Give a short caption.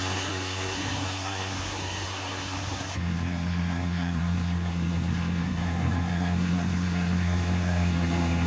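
Heavy logging truck's diesel engine running, its low drone slowly rising and falling in pitch.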